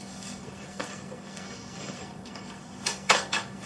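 Track-saw guide-rail clamps being loosened and the aluminum guide rail handled on the workpiece: a few faint clicks, then a quick cluster of sharper clicks and knocks a little after three seconds in, over a steady low hum.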